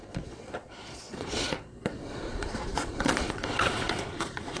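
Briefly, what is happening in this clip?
A cardboard box of acrylic paint pens being handled and opened: rustling and scraping.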